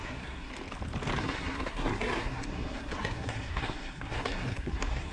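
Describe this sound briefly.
Mountain bike descending a wet dirt trail.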